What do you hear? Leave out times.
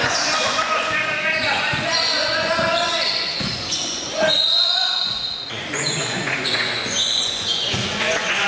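A basketball being bounced on a hard court during a game, with short repeated knocks, amid shouting voices of players and spectators, echoing in a large sports hall.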